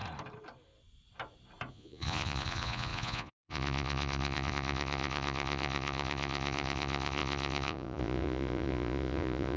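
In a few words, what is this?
impact wrench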